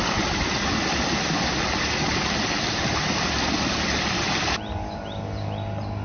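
Water pouring from a row of spouts in a stone wall and splashing into a shallow channel, a steady rushing hiss. It cuts off about four and a half seconds in, leaving quieter open air with a few faint chirps.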